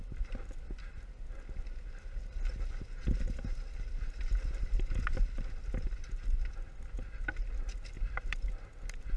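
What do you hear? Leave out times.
Mountain bike clattering over a rough dirt trail on a fast descent.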